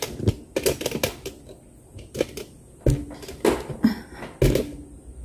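Handling noise: an irregular string of light clicks and knocks as small objects and cases are moved about on a tabletop, with two louder knocks about three seconds and four and a half seconds in.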